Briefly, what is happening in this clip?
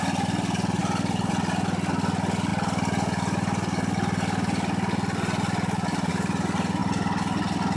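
Harbor Freight Predator 14 hp single-cylinder engine on a garden tractor, just started on choke and running.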